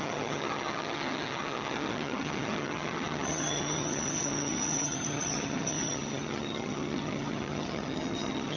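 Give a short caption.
Steady rumble and rush of a moving public-transit vehicle heard from inside.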